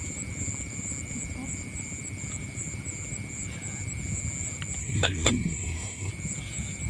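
Night-time outdoor ambience: a steady low rumble of wind on the microphone under a continuous high, pulsing insect trill. About two thirds through there is a short clatter of cookware at the stove.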